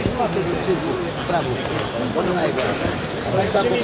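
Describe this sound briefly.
Men's voices talking continually over arena noise.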